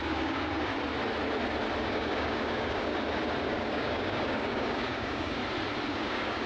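Steady rushing noise inside a Maruti Eeco van driving at speed through heavy rain: rain and spray from the wet road, with a low engine and road drone underneath.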